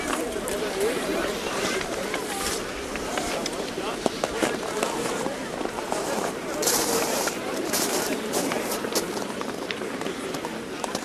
Erlangen, Deutschland, Neuweiher, Skating - skating
Skating and Icehokey
- olympus ls-5
Deutschland, European Union, 5 February 2012